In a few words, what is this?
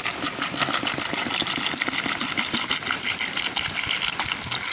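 pouring water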